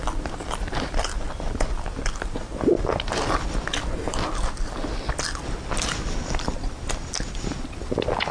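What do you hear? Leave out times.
Flaky pastry crackling and crunching as it is handled, torn apart and eaten, with many sharp, crisp crackles.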